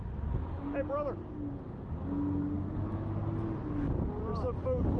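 Traffic on a busy multi-lane road: a steady low rumble of cars passing, with one long, even engine hum through the middle. Voices break in briefly about a second in and again near the end.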